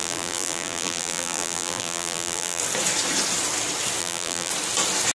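Thick chilli gravy sizzling in a nonstick pan while a wooden spatula stirs chicken pieces through it, with a few soft scrapes of the spatula. The sound cuts off abruptly near the end.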